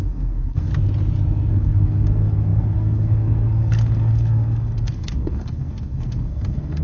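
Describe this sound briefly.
Dodge Challenger's engine and road noise heard from inside the cabin while driving: a low rumble.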